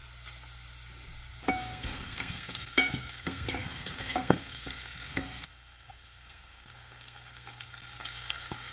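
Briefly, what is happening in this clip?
Onions, green chillies and curry leaves sizzling in hot oil in a ceramic pot, a wooden spoon stirring and knocking against the pot; later cubed bottle gourd is stirred in with the spoon.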